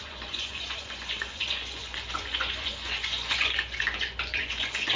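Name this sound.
deep frying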